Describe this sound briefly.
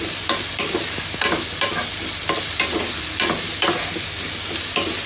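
Diced potato and carrot sizzling in a non-stick frying pan.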